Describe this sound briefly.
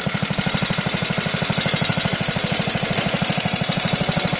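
JAP two-cylinder petrol engine of a Road Machines (Drayton) contractor's monorail wagon running steadily with a fast, even beat as the wagon travels along its monorail track on its hydraulically driven bogies.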